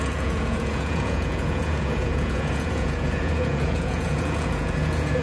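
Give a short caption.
Bus engine running steadily, with road noise, heard from inside the driver's cab.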